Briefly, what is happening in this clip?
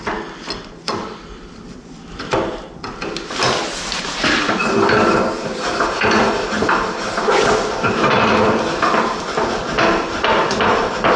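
Metal clanking and knocking as the steel vise jaw of a small horizontal metal-cutting bandsaw is handled and fitted, with tools picked up and set down on the saw's cast table.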